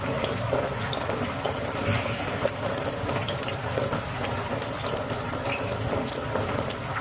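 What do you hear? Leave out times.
Cut okra frying in hot oil in a pan: a steady sizzle dotted with many small crackles and pops.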